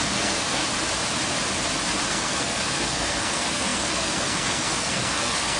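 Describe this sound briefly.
Birds chirping over a steady low outdoor hum.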